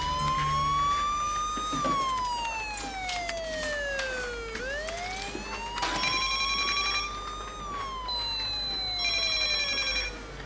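An emergency vehicle's siren in a slow wail: its pitch climbs for about two seconds, then sinks for about three, and the cycle runs twice.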